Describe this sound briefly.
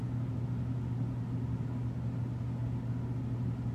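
Steady low hum over a faint hiss, unchanging.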